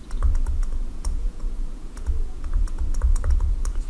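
A stylus tapping and scratching on a tablet surface while handwriting a word: irregular light clicks over a low rumble.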